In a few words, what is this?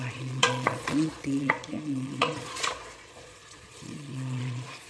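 stirring pot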